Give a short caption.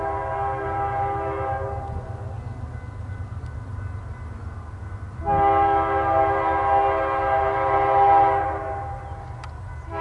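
BNSF diesel locomotive air horn sounding the grade-crossing signal: two long blasts, a short one and a final long one, as the train approaches. After the horn.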